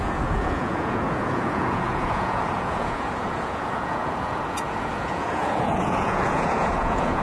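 Jet engine noise from an Airbus A320-family airliner rolling along the runway, heard from a distance as a steady rush that grows louder about five and a half seconds in.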